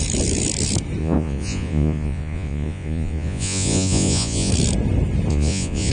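Fishing reel being wound in, a whirring, ratcheting mechanical sound, over a steady low rumble, with several bursts of hiss lasting about a second each.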